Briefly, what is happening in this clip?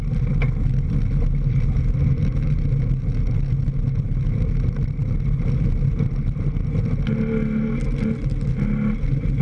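Steady rumbling riding noise from a mountain bike moving fast over a dirt trail, picked up by a camera fixed low on the front fork: wind buffeting and tyre roll, with a few light clicks and rattles.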